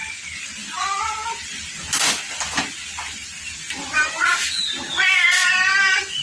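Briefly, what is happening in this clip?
Several cats and kittens meowing over and over, a dozen or so drawn-out meows that rise and fall in pitch, some overlapping. A few short sharp clicks fall between them.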